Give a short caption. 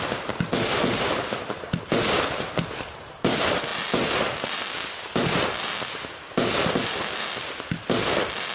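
Aerial fireworks bursting overhead in a rapid, near-continuous series of bangs.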